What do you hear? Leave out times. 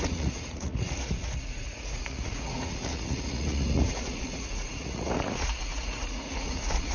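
Mountain bike riding fast down a dirt singletrack: the tyres crunch over dirt, gravel and dry leaves, with a steady rumble and knocks and rattles as the bike hits bumps.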